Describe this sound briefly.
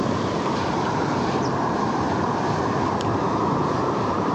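Stream water rushing steadily, an even, unbroken hiss.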